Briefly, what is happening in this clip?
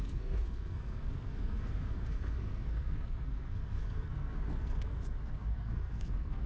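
Car driving along a dirt and gravel road, heard from inside the cabin: a steady low rumble of engine and tyres.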